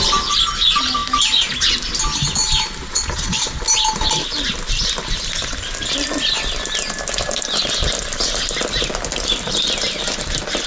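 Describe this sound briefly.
A flock of goats and sheep with neck bells clinking continuously, a dense jangle of small bells that stays steady throughout.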